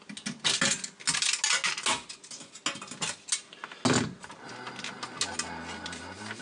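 Metal clicks and clatter of needle-nose pliers prying and pulling at a sheet-steel hi-fi chassis, with a louder knock about four seconds in. After that come quieter handling sounds.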